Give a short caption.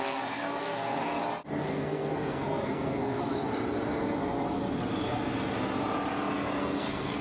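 Several race car engines at racing speed on a circuit, their pitch rising and falling as they accelerate and pass.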